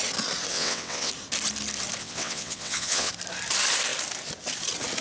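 Cardboard packing being pulled out, crumpled and shoved aside by gloved hands while a shipping box is unpacked. It comes as a series of rustles and scrapes, loudest about three and a half seconds in.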